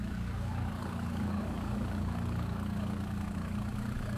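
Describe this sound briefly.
An engine running steadily, a constant low drone with no change in speed.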